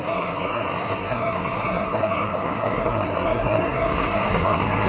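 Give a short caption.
Boeing 787-8 Dreamliner's GEnx turbofan engines running at low thrust as the jet taxis: a steady jet hiss with a constant whine. It grows louder.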